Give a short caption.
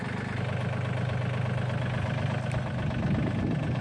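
John Deere 2520 compact tractor's three-cylinder diesel engine idling steadily.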